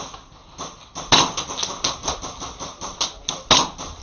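Airsoft gunfire: two sharp loud shots about two and a half seconds apart, with lighter clicks and pops between them.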